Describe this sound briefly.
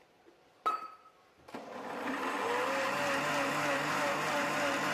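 Electric mixer grinder with a stainless steel jar grinding dry coconut and a little water into a fine paste. The motor whine rises in pitch.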